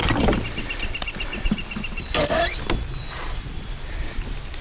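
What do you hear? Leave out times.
Clicks and rattles of a metal trolling spoon and its hooks as a lake trout is unhooked by hand.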